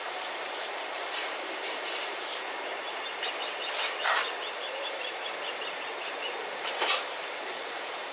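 Steady outdoor insect drone with a quick run of faint, high chirps in the middle. Two brief, sharp sounds stand out, about three seconds apart, and they are the loudest thing heard.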